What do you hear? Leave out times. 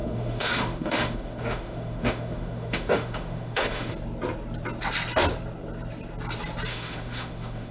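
Kitchen utensils and dishes being handled.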